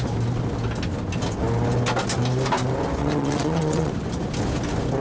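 Rally car engine heard from inside the cabin, running hard on a gravel stage, its note rising and falling with throttle and gear changes. Sharp knocks and clicks of gravel striking the car come through all along.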